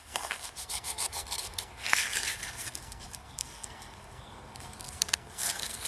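Footsteps crunching in dry fallen leaves at first, then a knife blade scraping and scoring a piece of birch bark against a wooden board, with a few light clicks.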